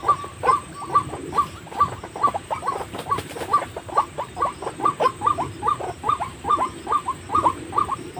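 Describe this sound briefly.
White-breasted waterhen calls.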